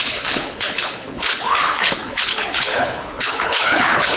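Staged battle: a rapid series of sharp cracks and thuds, mixed with shouting voices.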